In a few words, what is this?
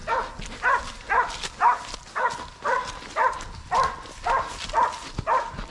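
dog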